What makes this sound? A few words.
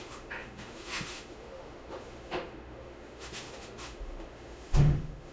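thump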